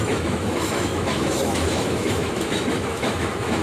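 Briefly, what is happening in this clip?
Type E metro train running at speed, heard from inside the car: a steady rumble of wheels on rail with irregular clicks and clacks over rail joints.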